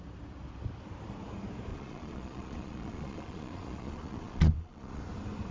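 Volvo V60 2.4 D5 five-cylinder diesel idling, heard from inside the cabin as a steady low rumble. A single dull thump comes about three-quarters of the way through.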